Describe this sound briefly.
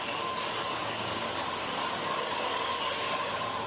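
Korail O-Train pulling out and passing close by.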